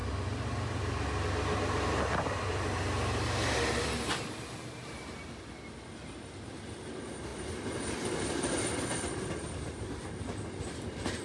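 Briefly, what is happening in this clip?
An MBTA HSP46 diesel locomotive pulls a commuter train into the station. Its engine drone grows louder as it nears and passes.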